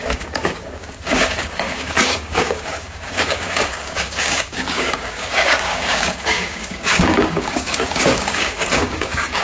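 Hands rummaging in a cardboard box's foam packing and lifting out a smart lock's parts: scattered light knocks, scrapes and rustles, with one sharper knock about six and a half seconds in.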